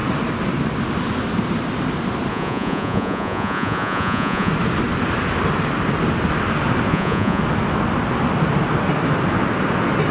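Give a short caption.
Steady outdoor roadway noise of passing traffic, with wind on the microphone.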